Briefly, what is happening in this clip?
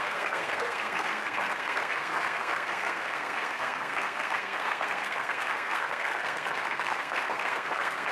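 A large seated audience applauding.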